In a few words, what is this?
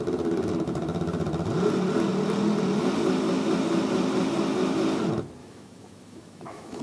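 cordless drill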